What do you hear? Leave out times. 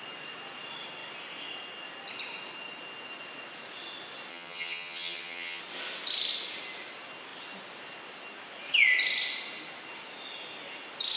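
Outdoor ambience of a steady high insect drone.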